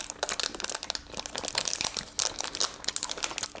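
Foil wrapper of a glazed curd-cheese bar (glazed syrok) being peeled open and crinkled by hand: a dense, irregular run of small crackling rustles.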